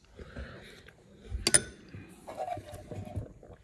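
A single sharp clink of a metal spoon against a ceramic bowl, a little under two seconds in, among faint handling noise.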